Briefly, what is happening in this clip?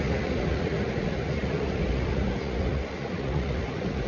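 Ocean surf: small waves breaking and washing up a sandy beach in a steady rush, with wind rumbling on the microphone.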